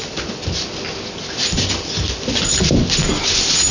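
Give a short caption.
A beagle puppy and another pet play-wrestling on carpet: irregular scuffling and bumping.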